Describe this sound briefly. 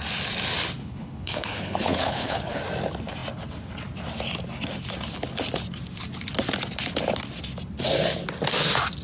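Cardboard eyeshadow palette boxes being handled: irregular rustling, sliding and scraping of the boxes and sleeves against each other and the surface.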